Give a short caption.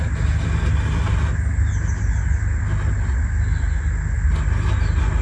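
Steady low background rumble with a faint hiss and no distinct event.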